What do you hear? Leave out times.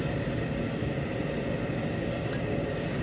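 Steady, loud roar of a commercial gas wok burner and kitchen extraction, with water boiling in the wok.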